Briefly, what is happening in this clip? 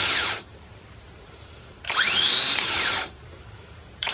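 Rebuilt Mitsubishi gear-reduction starter motor bench-tested on jumper wires, spinning up in over a dozen short bursts, each a rising whine that stops when the jump is released. The starter runs freely, a sign that the rebuild with new brushes works.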